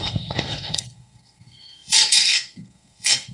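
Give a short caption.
Small metal regulator parts being set down and handled on a washing machine's enamelled steel lid.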